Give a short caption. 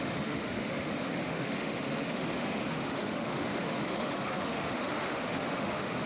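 Ocean surf breaking and washing onto a beach, a steady rushing that swells gently a few times as waves come in.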